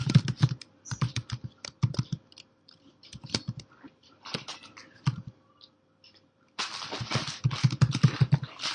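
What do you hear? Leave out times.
Computer keyboard typing, fast keystrokes in bursts separated by short pauses.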